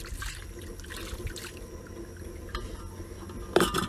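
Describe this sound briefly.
Water poured from a kettle into a large pot of lobsters and crab, splashing.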